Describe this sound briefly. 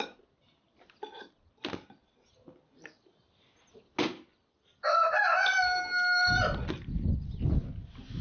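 A few light clicks of a knife and fork on a plate.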